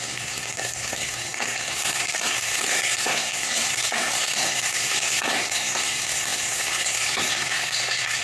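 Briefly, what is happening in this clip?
Sliced red chilli, garlic and ginger sizzling in hot oil in a wok, stirred with a metal spatula that scrapes and clinks against the pan now and then.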